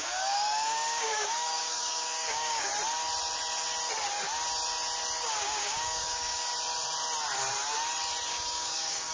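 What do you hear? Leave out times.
Parkside PKSA 40-Li A1 twin-battery cordless chainsaw running continuously and cutting thin branches.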